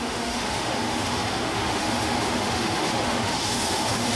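Flour-and-water gravy hissing and bubbling in a stainless steel pan over a high gas flame as it is stirred, heating up and starting to thicken. The steady hiss grows slightly louder, brightening about three and a half seconds in.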